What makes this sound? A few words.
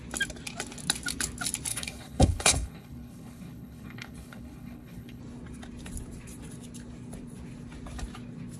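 distributor cap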